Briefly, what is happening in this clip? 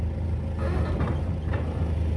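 Telehandler's diesel engine running steadily, its forks lifting a concrete floor slat.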